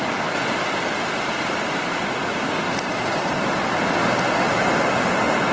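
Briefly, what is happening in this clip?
Low surf breaking and washing up a flat sandy beach: a steady rush of waves.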